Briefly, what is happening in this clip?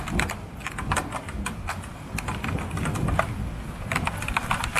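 Thunderstorm: big raindrops tapping irregularly close to the microphone, many sharp clicks over a low steady rumble.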